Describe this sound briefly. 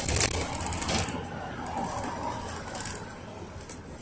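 Inside a moving GAZelle Next minibus: its Cummins 2.8-litre four-cylinder turbodiesel runs under way with a steady low rumble and road noise.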